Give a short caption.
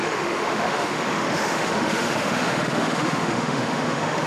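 Steady outdoor background noise: an even rush with no distinct events, swelling and easing slightly.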